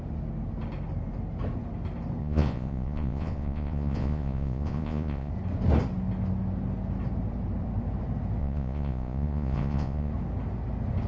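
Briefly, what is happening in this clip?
MAZ-215 articulated city bus heard from inside the cabin while driving.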